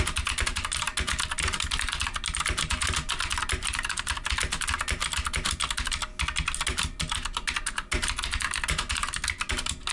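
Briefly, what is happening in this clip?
Continuous fast typing on an Ajazz AK60 mechanical keyboard with Ajazz blue clicky switches: a dense, unbroken stream of sharp key clicks.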